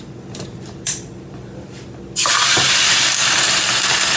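A single light click about a second in. Then, a little past halfway, a loud steady sizzle starts suddenly: onions hitting hot oil in a skillet on a gas stove.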